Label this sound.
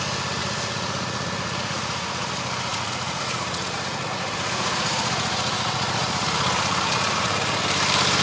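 motorcycle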